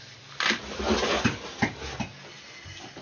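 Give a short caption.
Dry brushwood rustling and snapping as it is handled and pushed into a clay pit oven.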